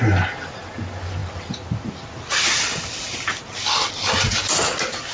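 Household handling noises: a stretch of rustling, several light knocks and one sharp click a little under five seconds in. At the very start a cat gives a short meow.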